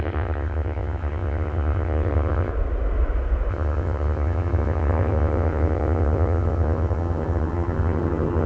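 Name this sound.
jet airliner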